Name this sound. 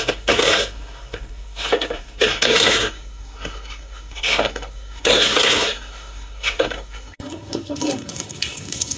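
water tap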